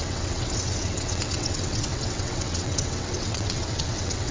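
Samosas deep-frying in hot oil: a steady sizzle with many scattered crackles.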